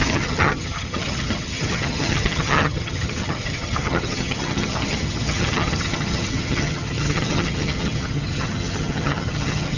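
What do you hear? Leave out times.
Wind buffeting the microphone with steady road rumble during a fast downhill ride, broken by a few brief higher-pitched sounds.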